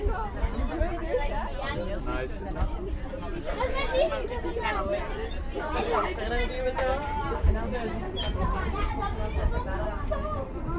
Is this a livestock trailer ? No no no ! This is a normal train on saturday, where scouts are playing loudly !